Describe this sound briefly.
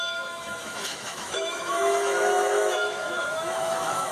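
Steam whistle of Canadian Pacific 2-8-0 locomotive 3716 blowing two long blasts, a chord of several steady tones.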